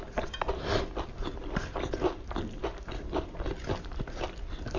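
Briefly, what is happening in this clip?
Close-up chewing and crunching of food eaten by hand: rice with dry pea curry and crisp battered chive fritters, with a few louder crunchy bites.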